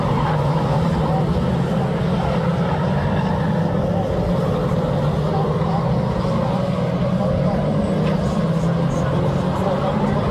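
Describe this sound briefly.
Several 2-litre saloon stock cars racing around the oval, their engines running continuously and overlapping, with revs rising and falling.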